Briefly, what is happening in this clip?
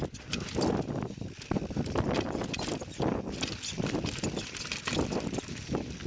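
Mountain bike riding over rough sandstone: knobby tyres rumbling on rock, with irregular knocks and rattles from the bike as it drops over ledges, and wind on the microphone.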